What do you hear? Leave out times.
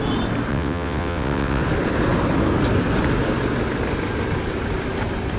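Steady rushing wind and road noise from riding a city bicycle along an asphalt street.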